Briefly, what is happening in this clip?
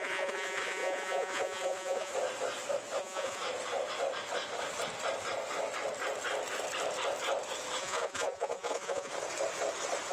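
Model train running on its track as it draws near.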